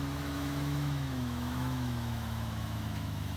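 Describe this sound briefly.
Off-road vehicle engine pulling under load.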